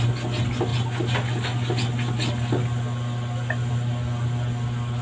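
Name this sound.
frying food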